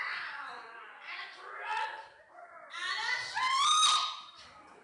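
Adult voices shrieking and yelling as the stage monster's 'horrible shriek', with a loud, high, rising shriek about two and a half seconds in, then fading.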